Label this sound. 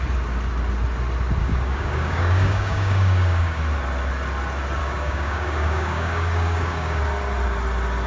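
wheel bearing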